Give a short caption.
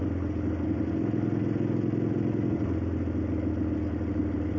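1965 Harley-Davidson XLCH Sportster's air-cooled Ironhead V-twin running under way, its exhaust note mixed with the valvetrain clack and rattles that are usual on this engine.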